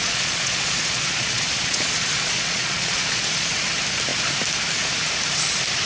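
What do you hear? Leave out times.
Steady rain falling, an even hiss with a few faint scattered drip ticks.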